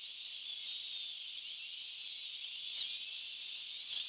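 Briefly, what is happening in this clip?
Outdoor evening ambience.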